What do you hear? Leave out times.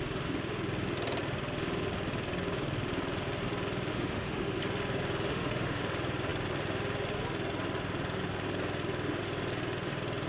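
Small boat's engine running steadily at an even speed, loud and unchanging.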